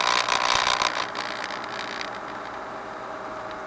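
Engine and road noise of a vehicle driving along a road, heard from inside the cab. It is louder and rougher for about the first second, then settles to a steadier run.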